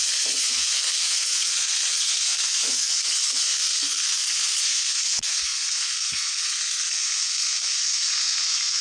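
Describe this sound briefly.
Sliced onions sizzling in hot oil in a nonstick kadhai, stirred with a wooden spatula that knocks and scrapes against the pan.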